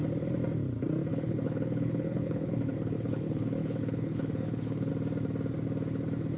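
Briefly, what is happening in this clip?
Small-displacement drag-racing motorcycle engine running loud and steady at a fast idle, with short throttle blips.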